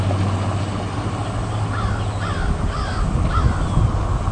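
A bird calling about five times in quick succession, each call short and falling in pitch, over a steady low hum.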